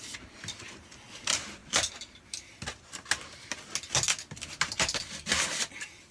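A knife cutting plastic packing straps and tape on a cardboard box: irregular sharp clicks and short scrapes as the blade slices and a strap springs loose.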